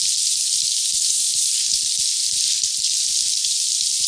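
Egg-battered jeon frying in a pan of hot oil: a steady sizzle with many small crackles and pops.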